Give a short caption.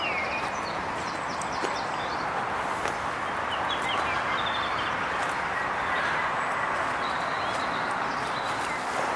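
Outdoor ambience: a steady background hiss.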